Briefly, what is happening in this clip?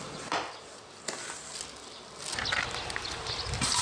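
Metal ladle scraping and clinking against a stainless steel bowl as dry flour and chili powder are stirred.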